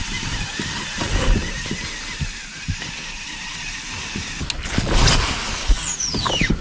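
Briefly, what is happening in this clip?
A baitcasting reel casting and retrieving a buzzbait.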